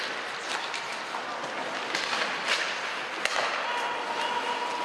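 Ice hockey play: skates scraping across the ice, with several sharp knocks of sticks and puck, over the general noise of the rink.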